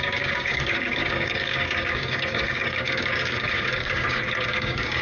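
Water from a garden hose rushing and splashing right at the microphone: a loud, steady hiss with a dense crackle.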